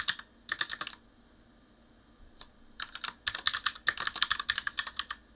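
Typing on a computer keyboard: two short bursts of keystrokes, a single key press, then a longer quick run of keystrokes about three seconds in.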